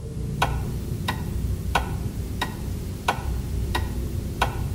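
A clock ticking faintly and evenly, about three ticks every two seconds, over a low hum.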